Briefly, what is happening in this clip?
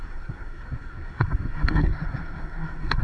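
Bicycle rolling on wet tarmac, picked up by a camera mounted on the bike.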